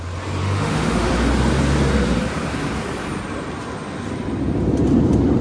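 A vehicle engine pulling away, its low engine note stepping up in pitch, with a high whine that rises and falls. About three seconds in this gives way to the steady roar of an airliner's engines heard inside the cabin.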